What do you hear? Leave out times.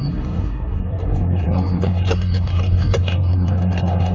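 A knife scraping and clicking on a lane snapper as the fish is cleaned, over a steady low hum. A bird chirps repeatedly in short high notes.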